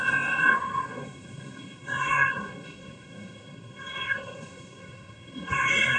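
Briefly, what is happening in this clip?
Tabby-and-white cat meowing over and over.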